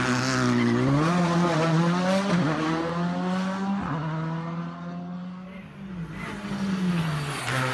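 Skoda Fabia R5 rally car's turbocharged four-cylinder engine revving hard through a hairpin, its pitch stepping up and down with the gear changes. The note drops away around the middle and climbs again near the end.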